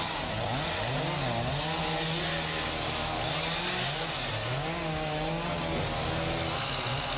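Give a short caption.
Chainsaws revving up and down again and again as they cut through a logjam of trunks and branches.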